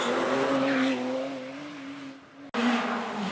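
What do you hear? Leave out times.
Rally cars driven hard on a tarmac stage, engines revving up and dropping back through gear changes as each car accelerates and brakes past.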